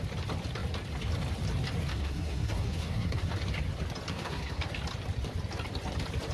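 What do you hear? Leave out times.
Small hail mixed with heavy rain pelting down, a dense steady clatter of many tiny impacts over a low rumble.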